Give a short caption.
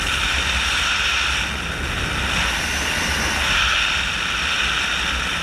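Steady rush of air and wind buffeting the microphone inside the cockpit of a two-seat aerobatic glider in flight, with a low rumble and a hissing whistle.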